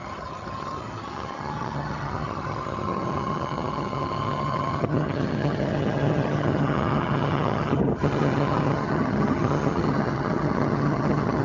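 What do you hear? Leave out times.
Sur-Ron electric dirt bike riding off-road: its motor whine rises and falls in pitch with speed over a rumble of tyres and wind.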